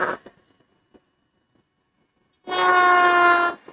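Handheld trim router cutting the edge of a small wooden block: a short burst of cutting noise at the very start, then near the end about a second of steady motor whine, dropping slightly in pitch as the bit takes the wood, that cuts off abruptly.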